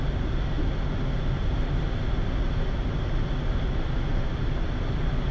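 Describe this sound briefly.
Steady in-flight cockpit noise of a Boeing 787-8 at high altitude.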